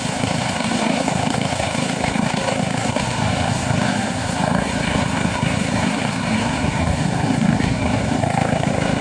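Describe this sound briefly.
Airbus H135 trauma helicopter (Lifeliner 2) running on the ground with rotors turning: a loud, steady twin-turbine and rotor noise.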